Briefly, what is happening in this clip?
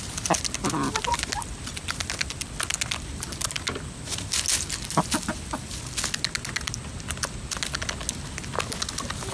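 19-week-old Buff Orpington chickens pecking at a pile of sunflower seeds: a quick, irregular run of sharp pecking clicks, with soft clucks now and then.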